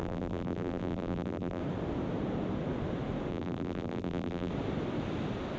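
Ocean surf breaking and washing: a steady rush of whitewater noise with no pauses.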